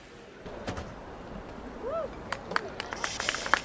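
Trackside sound of a long jump attempt. A short shout comes about two seconds in. A quickening series of sharp slaps follows, with a burst of hiss near the end as the jumper strikes the runway in spikes and lands in the sand pit.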